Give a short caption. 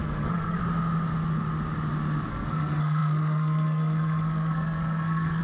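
Motorcycle engine running under way on a winding road, over a steady rush of wind. Its note shifts down in pitch a few times.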